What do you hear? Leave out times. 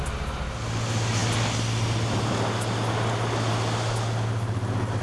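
Motor of a sportfishing boat running under way, with water rushing along the hull and wake.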